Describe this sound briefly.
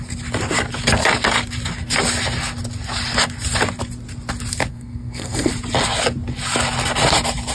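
Paper and cardstock rustling and sliding as the pages of a handmade paper journal are handled and flipped.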